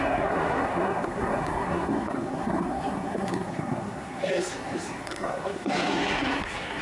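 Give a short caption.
Two heavy explosions.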